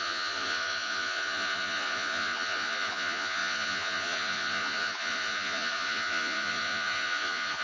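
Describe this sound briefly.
Electric coffee grinder running steadily, grinding espresso beans.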